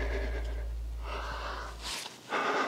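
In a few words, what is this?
breathing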